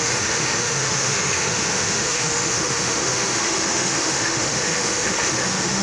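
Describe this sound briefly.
Nasi goreng stir-frying in a wok over a gas burner: a steady hiss of the flame and the frying rice, with a few sharp clinks of the metal spatula against the wok.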